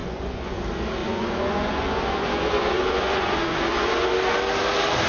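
A pack of open-cockpit sports-prototype race cars approaching one after another, their engines rising in pitch as they accelerate and growing louder as they near.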